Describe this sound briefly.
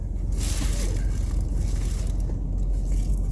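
Handling noise from a cardboard fried-chicken box and its paper liner, with scraping and rustling now and then, while crispy fried chicken is bitten into and chewed, over a low steady hum.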